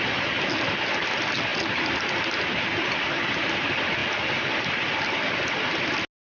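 Liquid boiling in a clay pot over an open wood fire: a steady bubbling hiss, with a few faint clicks.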